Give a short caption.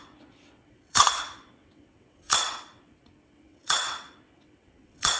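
Castanet 'ta' strokes on the lower-pitched male castanet.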